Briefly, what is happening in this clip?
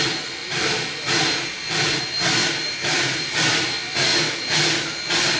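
Huckleberry Railroad steam locomotive No. 152 working along slowly.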